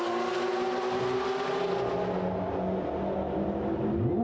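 Porsche 992 GT3 RS flat-six on a straight-piped Soul exhaust, loud and high-pitched, its pitch falling slowly as the car pulls away. Near the end a lower engine note comes in and rises sharply as a car accelerates.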